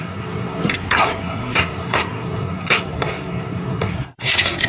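Kitchen knife cutting through peeled mango and tapping the cutting board, a string of sharp, irregular taps about a second apart. A short noisier scrape comes near the end.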